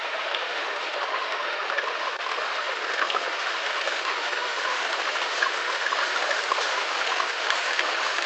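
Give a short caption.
Mountain stream running over rocks.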